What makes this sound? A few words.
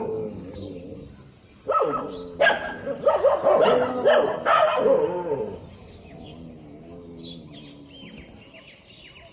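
dog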